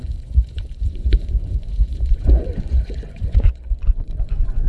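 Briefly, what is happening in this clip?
Underwater sound picked up by a submerged camera: a constant low rumble of moving water.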